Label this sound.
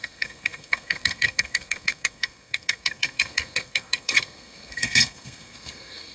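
knife scraping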